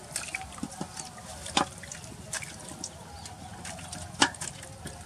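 Water splashing and dripping in a metal basin as a whole raw chicken is washed by hand, with many small splashes and two sharper, louder ones about one and a half and four and a half seconds in.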